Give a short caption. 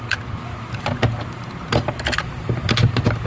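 Irregular small clicks and knocks of a plastic junction box being handled and set back into a turntable chassis, with a screwdriver tapping against it, over a faint steady low hum.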